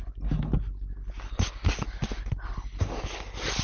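Handling noise from a hand-held phone moving against clothing and blankets: rustling with a low rumble, two sharp knocks about halfway through and a longer rustle near the end.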